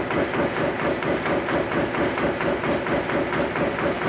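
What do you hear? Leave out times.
SREE-60 sawdust briquetting machine running and pressing briquettes: a fast, even rhythm of pounding strokes over a steady hum.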